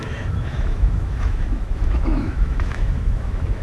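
Wind buffeting the microphone: a steady low rumble. Two faint crunches of footsteps on the rocky dirt trail come about a second and a half apart.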